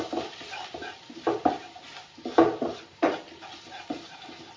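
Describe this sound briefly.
Wooden spatula scraping and knocking around a nonstick wok as garlic and ground spices are stir-fried in hot oil, with a light sizzle underneath. The strokes are irregular.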